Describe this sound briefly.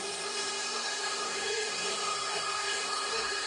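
Router spindle on a Shapeoko 3XL CNC machine running with a steady high whine while its 90-degree V-bit engraves lettering into pine.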